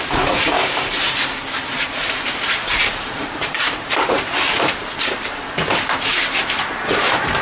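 Irregular light knocks, taps and rustling of a person moving about and handling things inside a small travel-trailer room.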